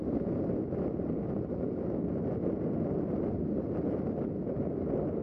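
Steady rush of wind buffeting the microphone, with a diesel multiple unit running on the line below.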